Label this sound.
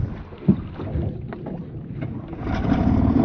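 outboard motor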